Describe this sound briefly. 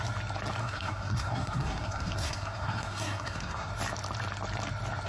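Coconut-milk sauce simmering in a wok, bubbling steadily with many small pops.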